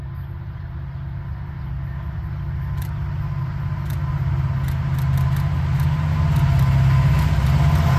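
Canadian Pacific SD70ACU diesel-electric locomotive approaching at the head of a freight train, its low engine rumble growing steadily louder as it comes close.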